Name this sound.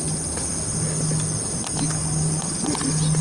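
insects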